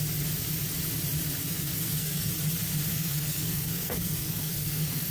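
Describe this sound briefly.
Burgers sizzling on a hot grill as a steady hiss, over a constant low hum, with a few scattered taps and clicks.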